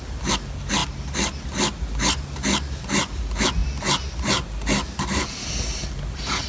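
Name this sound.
pen on paper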